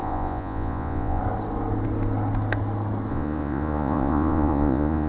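Steady low motor hum, like an engine running at a constant speed, with faint short high chirps now and then and one sharp click about two and a half seconds in.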